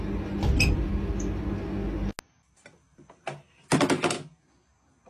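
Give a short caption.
Domestic cat meowing.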